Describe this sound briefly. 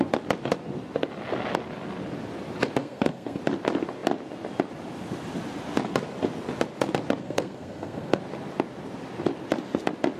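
Aerial fireworks display.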